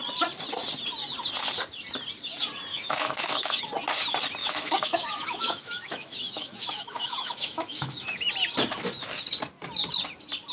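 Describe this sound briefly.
Naked Neck chickens clucking, with high chirps and short taps scattered throughout.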